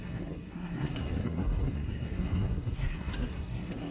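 Wind buffeting the rider's camera microphone while a mountain bike rolls fast down a dirt trail, with tyre rumble and the bike's scattered rattling clicks over the bumps.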